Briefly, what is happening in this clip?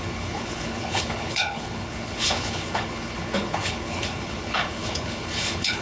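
Steel hand tools (a ratchet, a wrench and a bolt-type puller) clinking and clicking against the metal hub and housing of a squirrel cage blower while the puller is worked to free a frozen motor shaft. The clinks come irregularly.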